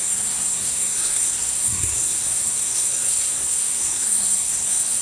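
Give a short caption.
A steady, high-pitched insect chorus that swells and fades in steps.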